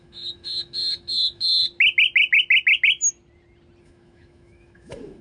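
Nightingale singing one phrase: six piping notes that grow louder, then a fast run of about eight lower notes, ending on one high note. A brief thump comes about four and a half seconds in, over a faint steady hum.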